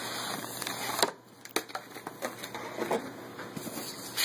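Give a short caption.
Paper sheets being handled: rustling and shuffling, with scattered light taps and clicks.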